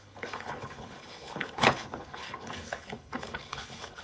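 Rustling and crinkling of a large folded paper poster being pulled from an LP sleeve and unfolded by hand, in irregular short crackles, with one sharp, louder crack about two seconds in.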